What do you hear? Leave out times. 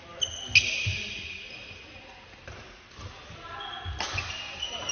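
Badminton play on a wooden sports-hall floor: sharp racket strikes on the shuttlecock, sneakers squeaking on the court, and players' voices around the hall.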